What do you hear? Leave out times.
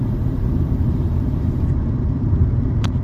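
Steady engine and road rumble inside a moving car's cabin.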